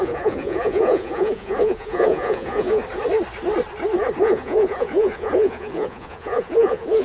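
Tibetan Mastiff whimpering in short, rhythmic rising-and-falling cries, about three a second. A couple of sharp clicks come near the end.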